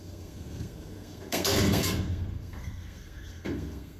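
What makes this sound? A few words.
elevator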